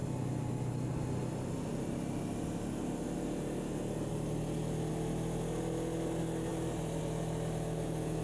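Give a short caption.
Honda CB500X parallel-twin engine pulling steadily uphill under wind rush.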